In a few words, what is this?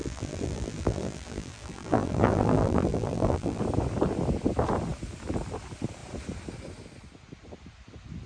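car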